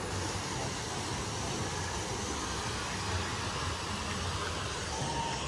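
Steady rushing and splashing of a small landscaped rock waterfall spilling into a pool, with a low rumble underneath.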